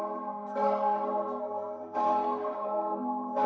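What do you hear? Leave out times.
The single large swinging church bell Mauritius, cast by Perner of Passau in 2003, about 4.8 tonnes and tuned to A-flat, tolling alone for the Sterbestundenläuten, the death-hour tolling.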